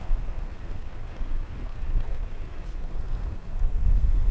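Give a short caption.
Wind buffeting the microphone of a bicycle-mounted camera while riding, with tyre rumble underneath: an uneven, fluttering low rumble.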